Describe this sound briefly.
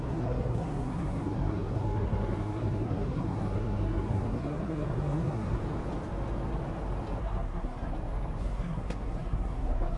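Semi truck's diesel engine running steadily, heard from inside the cab as the tractor-trailer backs at walking pace.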